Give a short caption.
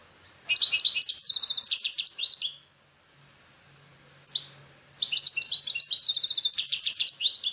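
Caged songbird singing.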